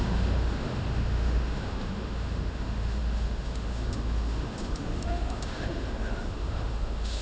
Der Bus. Große Bergstraße. 31.10.2009 - Große Bergstraße/Möbelhaus Moorfleet
Gemüseladen-Kräuter Kühne 21
31 October 2009, ~16:00